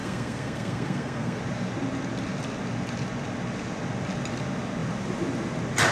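Steady background room noise in a bar with a hum like air conditioning. About six seconds in comes a short, loud burst of noise.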